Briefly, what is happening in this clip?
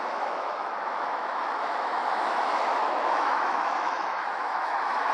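Lorries and other motorway traffic passing at speed, a loud steady rush of tyre and engine noise.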